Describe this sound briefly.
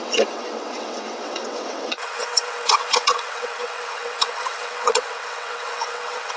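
Scattered light clicks and ticks of a hex key working 4 mm bolts loose.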